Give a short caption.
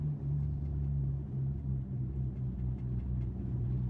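Saab 340's twin turboprop engines and propellers heard from inside the cabin while rolling on the runway after landing.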